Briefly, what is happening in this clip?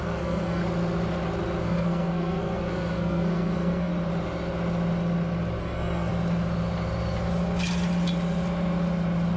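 Heavy equipment diesel engine running under load with a strong steady hum.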